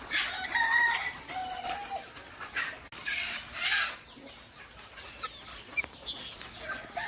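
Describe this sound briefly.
Free-range chickens clucking and calling as they feed.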